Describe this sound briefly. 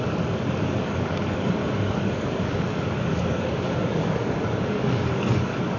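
Cabin noise of a BKM 32100D electric trolleybus under way: a steady running noise from the road and the vehicle.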